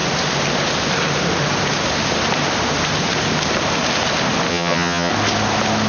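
Steady hissing noise with no distinct events, a faint low hum rising under it near the end, then cutting off suddenly.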